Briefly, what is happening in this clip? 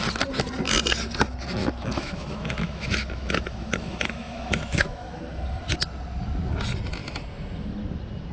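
Handling noise: the camera rubbing, scraping and clicking against engine-bay panels and plastic covers as it is pushed into tight spots, with many short irregular scrapes and knocks.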